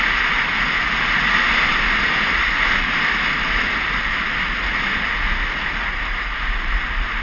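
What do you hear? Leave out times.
Snowboard sliding down groomed snow, a steady rushing hiss of the board over the snow mixed with wind buffeting the GoPro's microphone, with a few brief louder scrapes.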